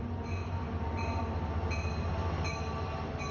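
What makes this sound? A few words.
diesel locomotive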